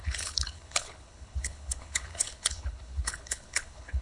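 Light, irregular clicks, several a second, with soft low bumps underneath, from a baitcasting reel and rod as a walk-the-dog topwater lure is twitched and reeled back.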